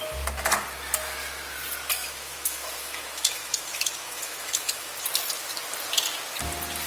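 Chicken feet being stirred with chopsticks in a stainless steel bowl of cold water, with scattered sharp clicks and knocks against the metal.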